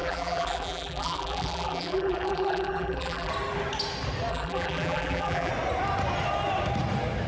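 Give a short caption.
Basketball being dribbled and bouncing on a hardwood gym court, a run of sharp thuds over indistinct voices of players and onlookers.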